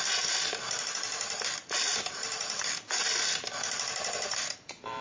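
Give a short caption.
A Western Electric 202 rotary dial pulsing out a number, with a burst of rapid clicks as the dial runs back after each digit.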